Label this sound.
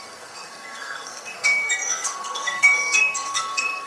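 wind chime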